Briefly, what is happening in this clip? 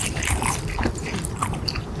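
Close-miked eating sounds: a person biting and chewing a mouthful of pork kimchi stew and rice, with many small wet mouth clicks.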